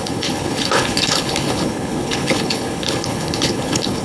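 Small plastic clicks and ticks from a Transformers Legends Class Windcharger action figure's joints and parts being adjusted by hand, irregular and light, with the sharpest click about a second in.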